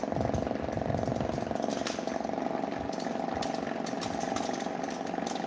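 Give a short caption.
Several small electric desk fans running together: a steady motor hum and whir of plastic blades.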